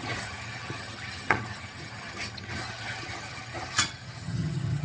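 Wooden spoon stirring a thick masala in a metal kadai, the paste sizzling gently, with a sharp knock of the spoon on the pan about one and a half seconds in and another near four seconds. A low hum comes in near the end.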